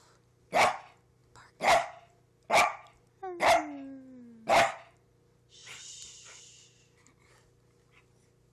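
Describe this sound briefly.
Small dog barking: a few quieter yaps first.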